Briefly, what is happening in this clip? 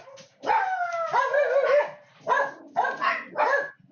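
A dog barking loudly.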